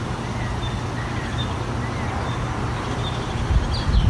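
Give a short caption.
Outdoor ambience: faint, scattered bird chirps over a low wind rumble on the microphone.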